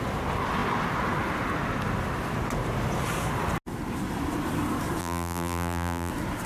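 Steady outdoor background noise, mostly low, like distant traffic, with one sharp click a little under three seconds in. The sound drops out for an instant at an edit cut just before four seconds in, then the same background carries on.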